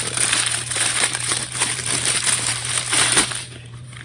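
Clear plastic packaging crinkling and crackling as it is handled and pulled open, with many rapid little crackles. It dies down about three and a half seconds in.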